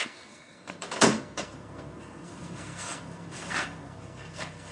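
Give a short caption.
Irregular sharp knocks and clicks as a glass-paned cabinet door is handled, its new glass scraped clean of glazing compound along the edges with a blade and wiped with a cloth. A faint steady hum runs underneath.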